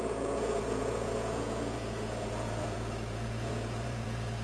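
A steady low hum over an even background hiss, with no gunshot.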